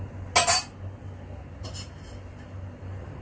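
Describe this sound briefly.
Aluminium cooking pot and its metal lid clanking.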